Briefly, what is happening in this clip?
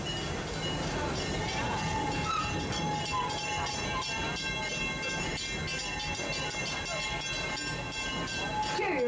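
Theme-park passenger train running, heard from inside an open-sided car.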